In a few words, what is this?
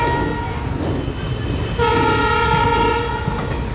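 train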